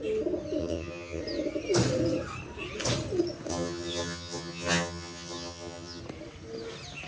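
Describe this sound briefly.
A flock of domestic pigeons cooing continuously in a loft, many low burbling coos overlapping. A few sharp knocks cut through.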